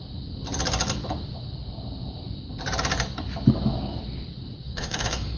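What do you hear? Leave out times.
Ratchet tap handle clicking as it is swung back between cutting strokes while tapping 14 mm x 1.5 threads into the aluminium outlet port of a VW oil pump housing.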